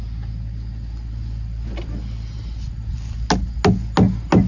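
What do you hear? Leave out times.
Hammer driving a nail into a wooden board to fasten a tubing clip.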